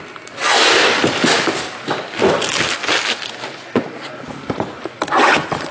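A shrink-wrapped cardboard card box being picked up and handled on a table: a long scraping rustle about half a second in, scattered light taps and rubbing, and another brief rustle near the end.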